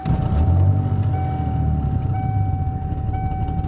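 1991 Mercury Cougar's 3.8-litre V6 starts about a quarter second in and runs with a steady rumble; it is an engine with a failing head gasket, sealed with BlueDevil. The car's warning chime dings about once a second over it.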